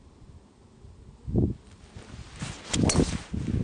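Golf driver swung and striking a teed ball at about 100 mph clubhead speed: a brief rising whoosh, then a sharp crack of impact about three seconds in. A low thud comes about one and a half seconds in.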